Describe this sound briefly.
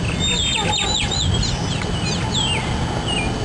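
Purple martin colony chattering.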